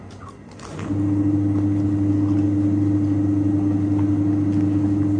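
A man humming a long, steady closed-mouth "mmm" while chewing food. It starts about half a second in, holds one low pitch, and stops abruptly at the end.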